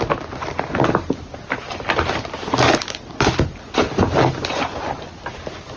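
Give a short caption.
A zipper pulled in several short rasping runs, with rustling and handling noise, as a zippered project bag is opened and gone through.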